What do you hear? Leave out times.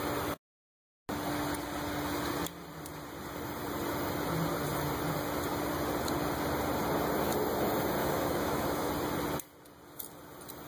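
A suction device runs steadily, holding a slight vacuum on the car's cooling system so no coolant spills while a hose is off. It makes a continuous noisy rush with a low hum, dropping away briefly a few times and building back up.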